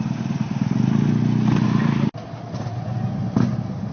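Cruiser and touring motorcycle engines running at low speed with a steady low rumble that grows louder for about a second, then cuts off abruptly and resumes. A single sharp clack sounds near the end.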